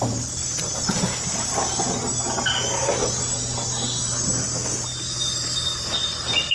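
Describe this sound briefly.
Steady, high-pitched chorus of night insects such as crickets and katydids in rainforest.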